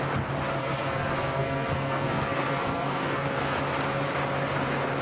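Outboard engine of a small open speedboat running steadily at speed, a constant drone over the hiss of rushing water and wind.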